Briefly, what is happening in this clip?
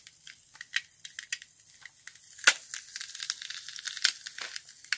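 Foam being squeezed out of the neck of a latex balloon: a hissing, sputtering stream with many crackling pops.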